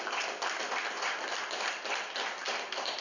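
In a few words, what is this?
applause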